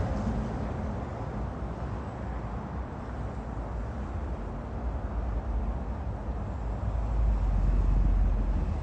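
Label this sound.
traffic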